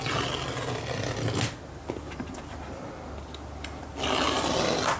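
MacBook Pro cardboard box being opened by hand: two faint scraping stretches, each ending in a sharp click, the second shortly before the end.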